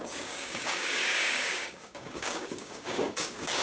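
A latex modelling balloon blown up by mouth: a rush of breath for about two seconds, then a run of short latex squeaks and rubs as the inflated balloon is handled.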